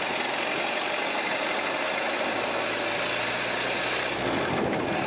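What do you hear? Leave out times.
1926 Ford Model T Speedster running along at an easy cruising speed, heard from its open cockpit over a steady rush of wind and tyres on the wet road.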